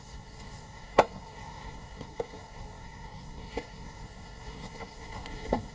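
A few sharp clicks and light taps from hand work on the rear differential cover, one louder click about half a second in, over a steady low background hiss.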